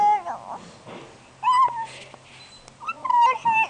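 A baby's loud, high-pitched squeals, three of them: one at the start, one near the middle and one near the end.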